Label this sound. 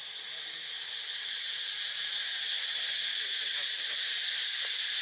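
insects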